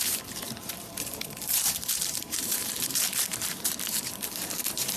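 Red wrapper of a pack of firecracker strings being torn and crumpled open by hand: irregular crinkling and tearing, loudest about two seconds in and again past the middle.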